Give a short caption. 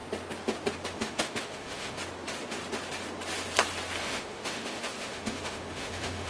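Hands patting and squeezing a soaking-wet, soapy wool felt heart in the wet-felting process: a faint, rapid run of soft wet pats and squelches.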